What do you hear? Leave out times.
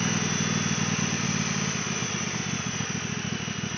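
Riding lawn tractor's small engine running steadily.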